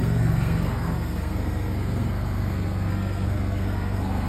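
Electric spin dryer running steadily, its motor giving an even low hum, while wrung-out water pours from the drain hose into a bucket.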